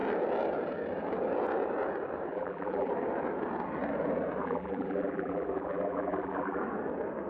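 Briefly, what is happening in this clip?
Mitsubishi F-2 fighter's single F110 turbofan at full power with afterburner lit as the jet pulls up and climbs away.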